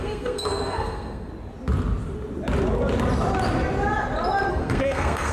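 A basketball dribbled on a hardwood gym floor, with spectators' and players' voices and shouts echoing around the gym. A high, thin steady tone sounds for about a second near the start.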